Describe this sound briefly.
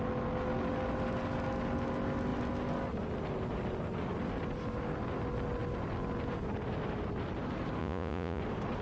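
Royal Enfield Continental GT 650's parallel-twin engine running steadily at highway cruising speed, under a steady rush of riding noise.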